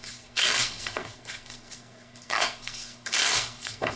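A deck of tarot cards being shuffled by hand: three short, sharp bursts of card noise, about half a second in, near two and a half seconds, and near three and a half seconds.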